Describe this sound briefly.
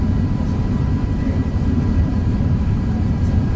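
Cabin noise inside an Airbus A380 in flight: a steady low rumble of airflow and its Rolls-Royce Trent 900 engines, with a few faint steady whining tones above it.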